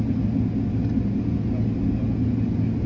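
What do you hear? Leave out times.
Airliner cabin noise while taxiing: a steady low hum from the jet engines at low thrust and the cabin air system, heard from a window seat inside the cabin.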